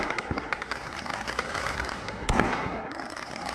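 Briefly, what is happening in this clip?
Aerial fireworks.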